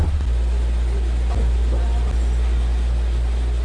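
A steady low hum with no speech over it, and a short burst of noise right at the start.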